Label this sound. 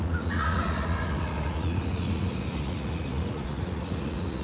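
turkey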